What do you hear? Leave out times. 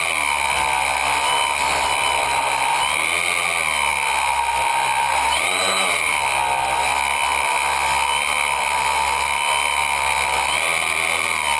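A tricopter's three electric motors and propellers, recorded from its onboard camera: a loud, steady buzzing whine.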